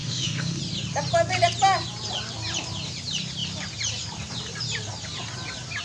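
Hens and young chickens clucking and peeping, with many quick high peeps throughout and a louder call about a second in.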